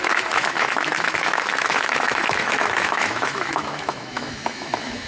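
Audience applause, dense at first and dying away to a few scattered claps by about four seconds in, with voices murmuring in the crowd.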